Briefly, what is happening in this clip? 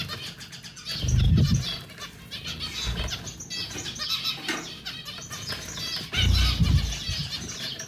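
Zebra finches splashing and beating their wings in the water bowl of a pet drinking fountain, with water trickling from the fountain's spout. Several louder splashes stand out.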